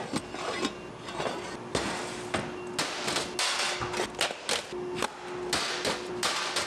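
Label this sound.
knocking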